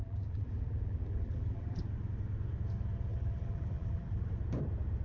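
A boat's engine running with a steady low drone. There is a faint click about two seconds in and a sharp knock near the end.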